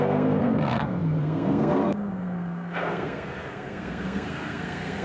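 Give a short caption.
Supercharged 6.2-litre HEMI V8 of a Ram 1500 TRX revved hard over and over in a burnout, its note swinging up and down.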